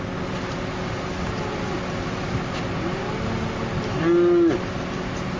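A cow moos once, loudly, about four seconds in, with fainter moos from the herd a little before it, over the steady hum of an idling vehicle engine.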